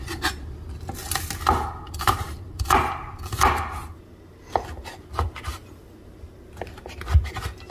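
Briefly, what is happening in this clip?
Chef's knife chopping vegetables on a wooden cutting board.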